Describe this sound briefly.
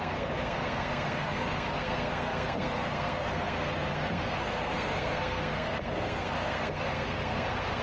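Semi-truck diesel engine idling steadily.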